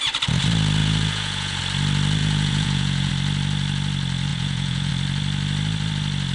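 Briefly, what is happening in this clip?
2020 BMW S1000RR's inline-four engine, warm, on its stock exhaust.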